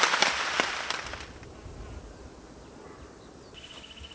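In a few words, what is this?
rain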